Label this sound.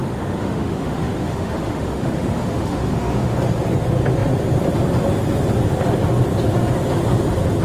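station ambience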